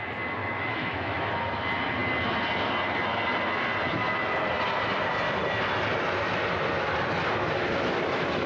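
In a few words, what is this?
jet engine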